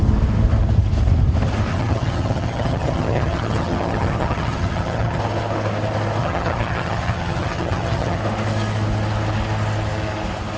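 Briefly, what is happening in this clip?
Swiss Air Force Super Puma helicopter coming in to land, its main rotor beating loudly as it hovers low.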